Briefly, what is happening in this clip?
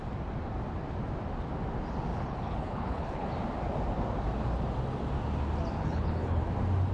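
Street traffic.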